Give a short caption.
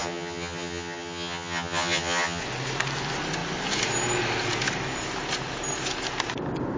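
Car interior noise: a steady engine and road hum inside the cabin, with scattered light clicks and rattles.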